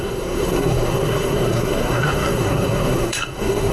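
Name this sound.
cutlery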